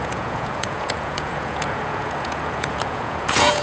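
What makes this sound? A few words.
air rifle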